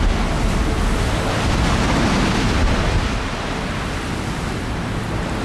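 Desert sandstorm wind: a steady rushing noise of wind and blowing sand, swelling about one and a half to two and a half seconds in and easing slightly after.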